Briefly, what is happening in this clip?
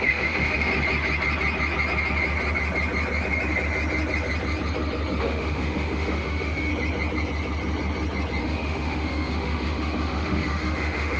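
Heavy-equipment diesel engine idling steadily with an even low throb, under a loud, high steady whine that swells and fades.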